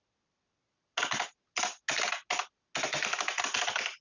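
Typing on a computer keyboard: a run of quick keystrokes in short clusters, starting about a second in.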